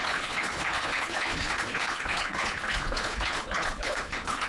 Post Office, Weaverthorpe, Malton, UK - platinum jubilee celebrations in a village hall ...
platinum jubilee celebrations in a village hall ... weaverthorpe ... binaural dummy head with luhd in ear mics to zoom h5 ... displays refreshments ... a ukulele band ...